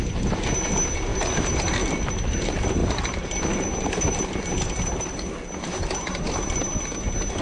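Electric mountain bike riding a rough dirt trail: a steady low rumble of wind and tyres, with frequent small rattling knocks from the bike over the ground.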